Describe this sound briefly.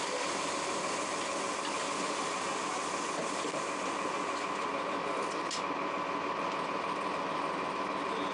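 Cabin sound of a 2002 Blue Bird CS transit bus.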